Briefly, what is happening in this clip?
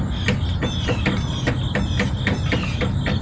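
Crickets chirping in a fast, even pulse, with scattered sharp taps and clicks and a few short chirping calls over a low steady rumble.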